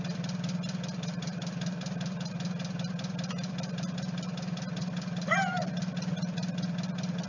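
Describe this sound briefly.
Engine of a homemade farm-engine dragster running steadily.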